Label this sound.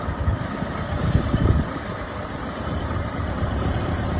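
truck engine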